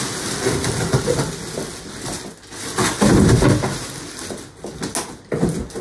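Plastic packaging wrap rustling and a cardboard box scraping as a wrapped stroller chassis is pulled out of its box, with a heavier bump about three seconds in and a sharp click a couple of seconds later.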